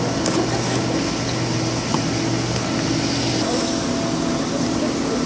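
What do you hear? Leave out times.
Steady whir and hiss of machinery with a low hum, typical of aquarium pumps and ventilation.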